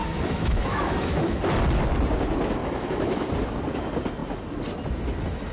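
Film soundtrack of a moving train: a steady rumble and rattle of the carriage running on the rails, with two sharp hits, about two seconds in and again near the end.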